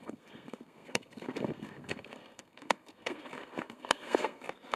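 Scissors snipping through a flexible dark sheet of roofing material, with the sheet rustling and crackling as it is handled. There are sharp snaps about a second in, near three seconds and twice around four seconds.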